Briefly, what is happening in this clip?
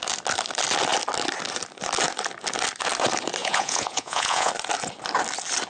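Foil trading-card booster pack being torn open and crinkled by gloved hands.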